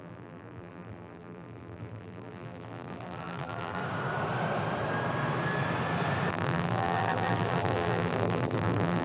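Jet airliner engines getting louder over a couple of seconds, with a rising whine, then running loud and steady.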